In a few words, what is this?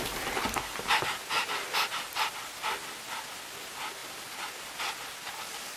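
dog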